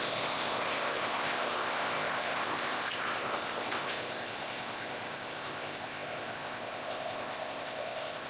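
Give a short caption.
Model trains running on the layout: a steady whirring rattle of small locomotive motors and wheels on the track, with a few sharp clicks.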